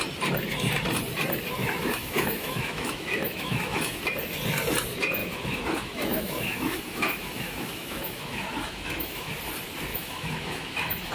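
Paper cup forming machine with a bottom direct-feeding mould, test running at about 68 cups a minute: a continuous busy clatter of rapid mechanical clicks and knocks, with hissing.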